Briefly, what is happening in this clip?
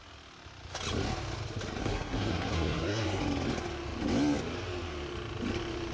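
Enduro motorcycle engines revving up and down under load while climbing over rock, with some clatter.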